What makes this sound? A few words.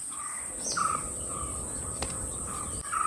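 bird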